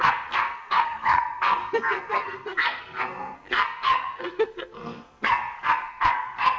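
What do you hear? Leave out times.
Jack Russell terrier puppy barking repeatedly at an unfamiliar toy.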